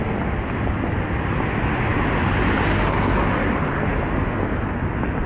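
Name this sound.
passing traffic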